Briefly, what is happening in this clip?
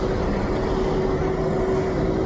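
Rigid curtain-side lorry's diesel engine running as it drives slowly past at close range: a steady rumble with a constant hum.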